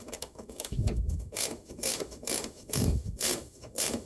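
Ratcheting tap handle clicking as an M6 x 1.0 tap is turned by hand to cut threads in a bolt hole, short sharp clicks about twice a second with a couple of duller knocks.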